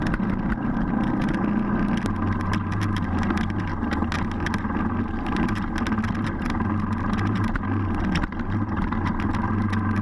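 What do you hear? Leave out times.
Enduro motorcycle engine running under way, heard from on board the bike. Its pitch steps down and up a few times with throttle changes, with frequent clicks and knocks from the track.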